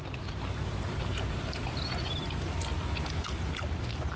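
Close-miked chewing of a mouthful of rice and fish: a steady dull low rumble with scattered small clicks and smacks. A rooster starts crowing at the very end.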